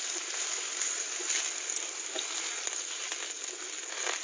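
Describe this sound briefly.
Sliced pork sizzling as it grills in a hot black double-sided grill pan, a steady frying hiss with occasional pops and clicks.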